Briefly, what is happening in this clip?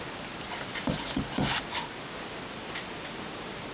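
Handling of a multimeter and its test probes on a workbench: a few light ticks.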